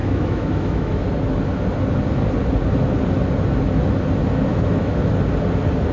heavy door open close outside to inside
A heavy-duty studio door opening and closing from outside in the loud hallway to inside the studio.
open, loud, heavy, close, closing, opening, quiet, hallway, thud, door, iron, studio